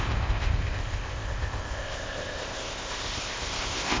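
A loud, steady low rumble with hiss over it, opened and closed by a sharp hit.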